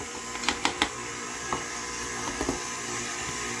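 KitchenAid Artisan stand mixer running steadily, its flat beater mixing flour into creamed butter and sugar for a shortcrust dough. A few sharp clicks come about a second in.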